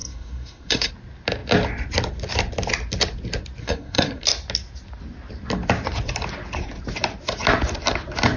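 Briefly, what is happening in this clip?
Small clicks, taps and rattles of a precision screwdriver and small screws being worked out of a laptop's metal hinge brackets, with the plastic chassis being handled.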